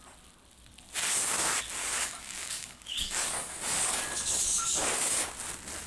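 Several irregular bursts of rustling, scratching noise from a baby palm squirrel scrambling over a terry-cloth towel.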